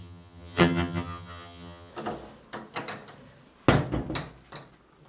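Glass-fronted cabinet doors being pushed shut: a sharp knock about half a second in and another about three and a half seconds in, with lighter knocks between and after.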